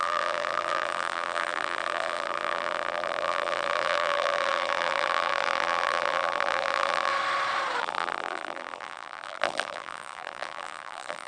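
Ford 4600 tractor with a Ford 5000 diesel engine fitted, running hard at high revs and slowly sagging in pitch as it strains to haul a heavily loaded trolley up a bank. About eight seconds in, the revs fall away sharply as the pull fails, and a single sharp knock follows.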